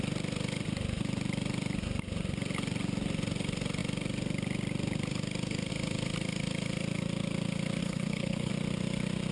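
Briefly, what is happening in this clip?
Go-kart engine running hard on track, heard from on board the kart, a steady engine drone that dips briefly a few times as the throttle is lifted.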